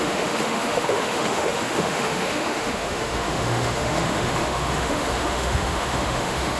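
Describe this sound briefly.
Shallow, rocky creek running over stones: a steady rush of flowing water with a trickle and splash through the small riffle.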